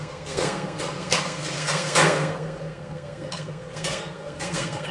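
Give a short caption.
7/8-inch glass marbles rolling along a stainless-steel wire rolling-ball sculpture, with irregular clicks and clinks as they strike the rails and each other, over a steady low hum.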